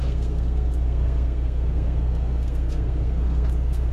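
A fishing boat's engine running steadily, a low, even drone; it cuts off suddenly near the end.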